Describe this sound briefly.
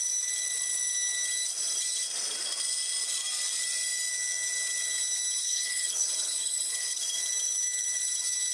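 Bandsaw running and cutting through a thick laminated wood block.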